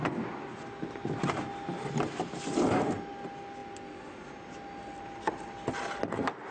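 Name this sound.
membrane press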